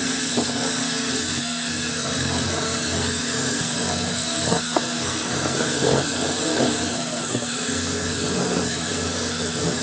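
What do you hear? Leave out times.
Cordless drill spinning a brass wire wheel against the steel ball and shank of a trailer hitch, scrubbing off rust with a steady motor whine and a scratchy brushing hiss.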